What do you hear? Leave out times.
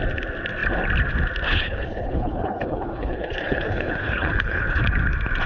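Muffled underwater sound from an action camera held just below the surface: water sloshing and gurgling around the camera housing, with a few dull knocks.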